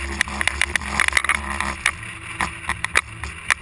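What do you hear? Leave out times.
SUV driving over desert sand dunes, heard from a camera mounted on its outside.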